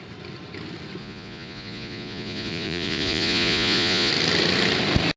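Road vehicle engines growing steadily louder as traffic moves off and comes close, then the sound cuts off abruptly near the end.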